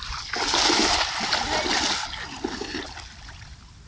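Water splashing and sloshing in a shallow, muddy pond. It is loudest for a couple of seconds from about half a second in, then dies away.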